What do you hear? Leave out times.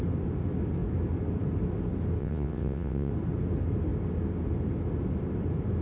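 Steady low rumble of engine and airflow noise inside the cabin of an Airbus A321, heard from a window seat by the wing during the approach descent.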